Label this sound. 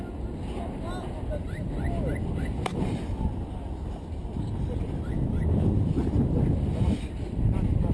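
wind noise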